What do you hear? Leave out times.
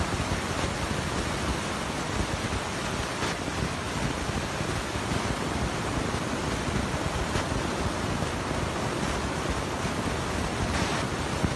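Steady, loud rushing hiss like rain or running water, with a few faint ticks in it.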